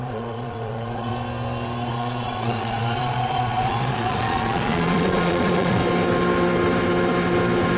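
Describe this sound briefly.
Smeg 5-quart, 600-watt stand mixer's motor running with the paddle turning in an empty bowl.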